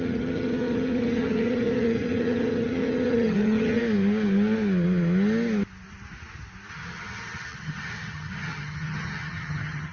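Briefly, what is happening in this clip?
Two-stroke Suzuki-built engine of a 1987 Arctic Cat Cougar 500 snowmobile running steadily.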